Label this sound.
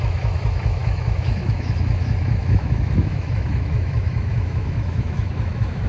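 truck engine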